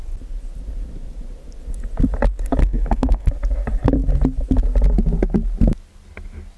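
Underwater sound of a marine iguana grazing algae off a rock: a low rumble of moving water, with a dense run of sharp clicks and scrapes from about one and a half seconds in that stops suddenly about five and a half seconds in.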